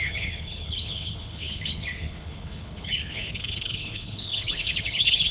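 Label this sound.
bird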